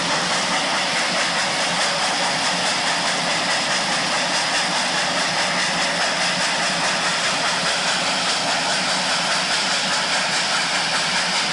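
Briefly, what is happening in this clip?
Reading & Northern No. 425, a 4-6-2 Pacific steam locomotive, running at speed: a loud, steady rush of exhaust and motion with a fast, even pulsing beat.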